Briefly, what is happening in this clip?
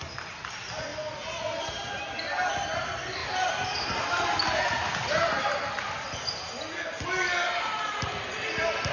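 Basketball being dribbled on a hardwood gym floor, with indistinct voices of players and spectators echoing in the hall.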